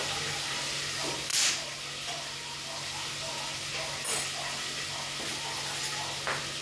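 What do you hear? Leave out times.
Food sizzling in a pan on the stove, with two sharp clinks of kitchenware.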